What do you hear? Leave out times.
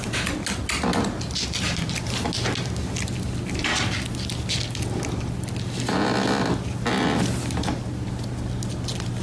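Papillon puppies' and a border collie's claws clicking and scratching on a wooden floor and rug as they play: a scatter of quick irregular ticks and scrapes.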